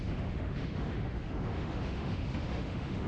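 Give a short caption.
Dirt motorcycle riding along a rough dirt track: the engine runs steadily under wind buffeting on the helmet-mounted camera's microphone, with a heavy continuous rumble.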